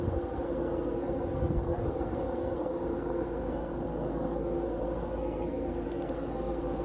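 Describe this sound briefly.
A steady machine-like hum with a low, uneven rumble, the kind that wind buffeting a phone microphone makes outdoors.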